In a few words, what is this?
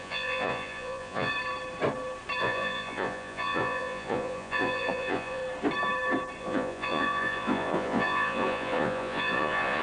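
steam locomotive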